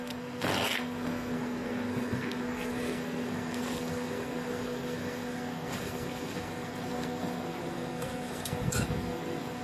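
Steady hum from a kitchen appliance or fan, with a few sharp clicks and knocks from metal tongs and a glass bowl lined with paper towel being handled, two near the start and a duller knock near the end.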